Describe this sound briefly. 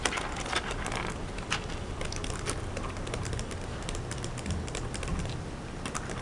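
Laptop keyboard keys clicking irregularly under typing fingers.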